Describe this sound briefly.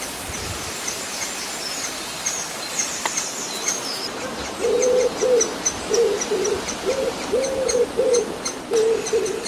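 Great spotted woodpecker chick begging from the nest hole: rapid, repeated high-pitched calls that keep on throughout.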